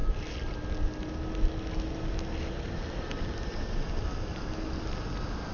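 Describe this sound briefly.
Wind buffeting the microphone while riding a KingSong S16 electric unicycle.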